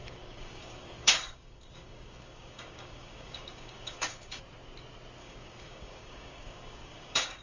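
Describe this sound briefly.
Small hard plastic toy knocking against a bathtub as a cat bats it around.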